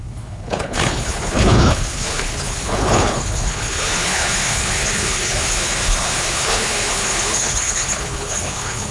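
Small quadcopter drone hovering, its rotors buzzing steadily with a slightly wavering pitch, after two dull thumps in the first few seconds.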